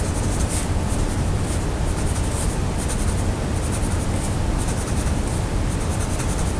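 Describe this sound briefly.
Pen scratching on paper in short, scattered drawing strokes.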